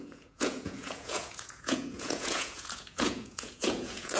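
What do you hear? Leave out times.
Thick crunchy slime studded with foam beads being stretched, pressed and poked by hand, giving irregular crackling and crunching with a few much louder crackles.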